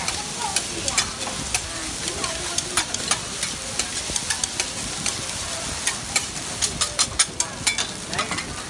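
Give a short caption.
Egg fried rice sizzling on a large flat griddle while a metal spatula scrapes and clacks against the iron surface, chopping and spreading the rice.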